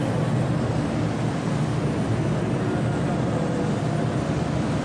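Small electric motor and propeller of a Fancy Foam Mini Elipse indoor foam RC airplane running steadily in flight, a faint wavering hum over an even hiss.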